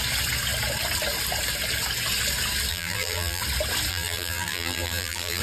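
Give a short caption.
Tap water running steadily, splashing over hands and into a full plastic bowl of water as crab pieces are rinsed clean of mud.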